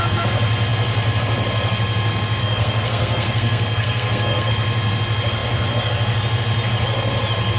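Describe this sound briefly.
TEVO Tornado 3D printer running a print at 70 mm/s: its stepper motors whine in short, shifting pitches as the print head moves back and forth, over a steady low hum.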